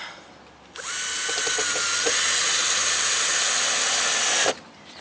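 Handheld power drill run into the wooden curb form at a stake for a little under four seconds. Its pitch rises a little partway through, and it stops suddenly.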